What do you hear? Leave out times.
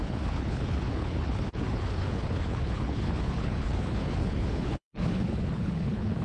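Boat under way at speed: a steady rush of wind on the microphone and water along the hull over the drone of the 115 hp outboard.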